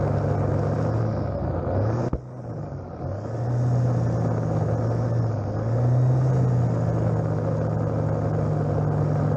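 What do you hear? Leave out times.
Petrol strimmer engine running at high throttle while its line cuts a lawn edge along a path.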